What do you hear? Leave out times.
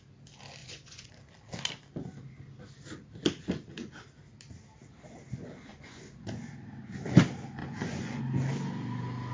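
Cardboard headphone box being handled and opened: scattered taps, clicks and rustling of card.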